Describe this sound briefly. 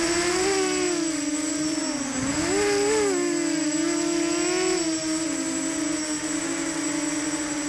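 Electric motors and propellers of a small radio-controlled aircraft buzzing loudly, heard from its onboard camera, with a high steady whine above; the buzz rises and falls in pitch as the throttle changes.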